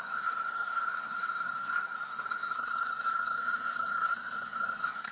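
An electric machine motor running with a steady high-pitched whine over a low hum, cutting off suddenly about five seconds in.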